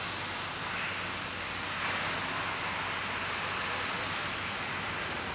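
Steady background noise: an even hiss with a faint low hum underneath, unchanging throughout.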